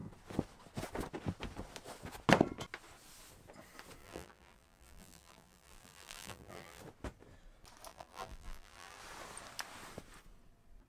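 Footsteps on carpeted stairs: a run of soft thuds and knocks, with one louder thump about two seconds in. Later comes a spell of clothing rustling, which cuts off sharply just before the end.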